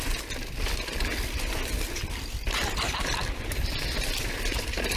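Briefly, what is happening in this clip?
Mountain bike descending a fast, dry dirt trail: tyres crunching and scraping over loose dirt and rocks, and the bike rattling and knocking irregularly over bumps. Heavy wind rumble on the on-bike camera's microphone runs underneath.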